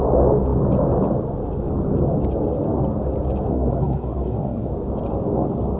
Warren Landing Rd, Garrison, NY, USA - Tidal Wetland, Hudson River Estuary
Soundscape recorded at the Constitution Marsh Audubon Center and Sanctuary trail located on the east side of the Hudson River.
This tidal marsh is a vital natural habitat for many species of wildlife and is a significant coastal fish habitat and a New York State bird conservation area.